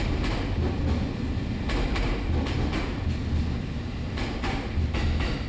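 Electric commuter train running with a steady rumble. Its wheels click over rail joints, often in quick pairs as the axles of each bogie pass, with a louder knock near the end.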